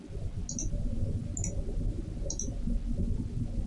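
Three faint computer mouse button clicks, about a second apart, over a low steady background hum.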